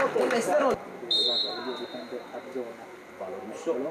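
Voices for about a second, then a referee's whistle sounds once, a single steady high blast of about a second, over faint background voices.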